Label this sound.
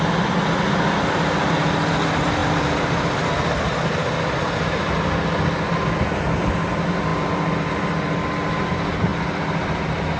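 tractor engine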